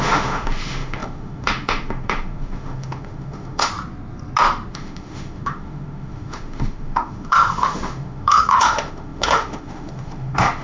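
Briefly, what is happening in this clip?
A sealed hockey card box is torn open by hand: a run of rips and crinkles from its wrapper and cardboard packaging.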